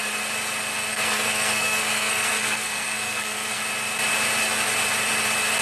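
Electric countertop blender motor running with a steady whine, dropping a little in loudness and coming back up a few times.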